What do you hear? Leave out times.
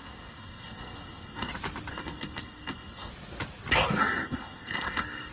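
Scattered clicks and rustling of a gloved hand gripping and twisting a spin-on oil filter.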